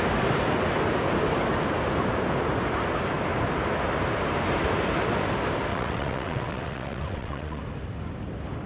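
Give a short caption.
Ocean surf breaking and washing up the sand.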